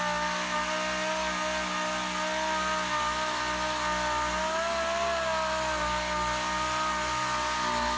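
Dual-action (DA) sander running steadily on body filler on a truck dashboard, knocking down a high spot. It makes a steady whine over a hiss, its pitch wavering slightly as it is pressed into the work.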